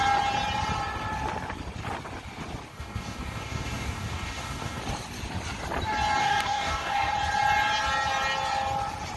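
Loaded coil cars of a freight train rolling past with a steady low rumble, while a locomotive horn sounds two long blasts, a shorter one near the start and a longer one after the middle.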